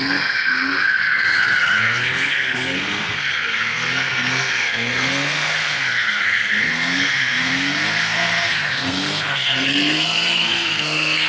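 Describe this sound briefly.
BMW E30 drifting: the engine revs rise and fall over and over while the rear tyres squeal and skid on asphalt.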